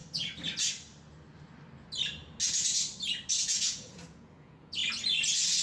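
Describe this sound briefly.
Budgerigars chirping and chattering in short bursts.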